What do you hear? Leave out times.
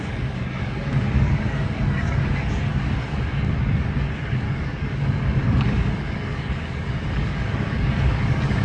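Steady engine and road noise heard from inside a car's cabin while driving in traffic, with a faint murmur of indistinct voices.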